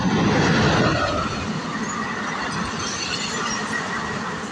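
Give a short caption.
West Coast Express passenger train running through a station.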